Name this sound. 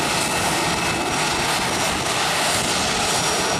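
jet engine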